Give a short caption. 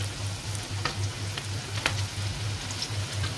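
Oat-and-apple fritters frying in vegetable oil in a pan: a faint steady sizzle with a few sharp ticks now and then.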